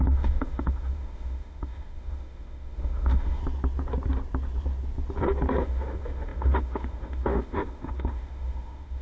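Inline skate wheels rolling over concrete: a steady low rumble broken by irregular clusters of clacks and knocks, the loudest just after the start and about halfway through.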